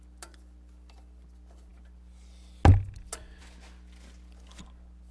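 Hand work in a car's engine bay while fitting an A/C compressor belt: a few small clicks, then one heavy thump about two and a half seconds in, followed by several lighter clicks and rattles, over a steady low hum.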